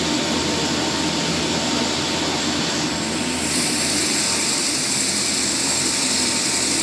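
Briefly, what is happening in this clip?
Aircraft turbine engine running with a steady loud rush and a high whine.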